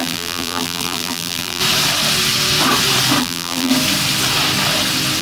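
Onion-tomato spice masala frying in oil in a pot, a steady sizzling hiss, while a spatula stirs it through. This is the bhuna stage, where the spices are fried until their raw taste is gone.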